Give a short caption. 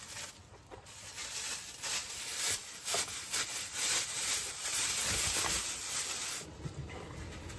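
Paper towel rubbing and scraping over dishes as they are wiped clean, in many short strokes.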